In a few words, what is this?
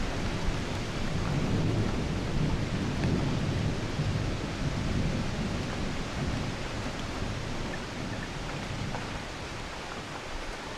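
thunderstorm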